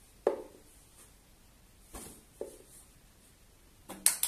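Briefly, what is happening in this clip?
A cat pawing and scratching at a cardboard box toy: irregular taps and knocks on the cardboard.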